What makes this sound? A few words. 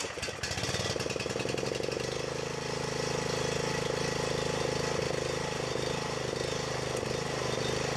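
riding mower engine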